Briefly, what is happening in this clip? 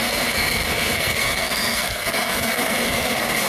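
Black+Decker 10-inch electric chainsaw cutting a fallen tree trunk.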